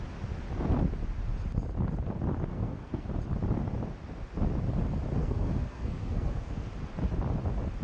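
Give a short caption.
Strong wind buffeting the camera microphone in uneven gusts, a loud low rumble, over the rush of river current.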